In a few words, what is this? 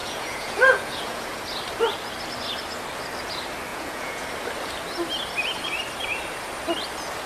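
stream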